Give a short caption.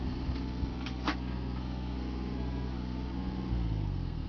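Bobcat E32 mini excavator's diesel engine running steadily at working speed.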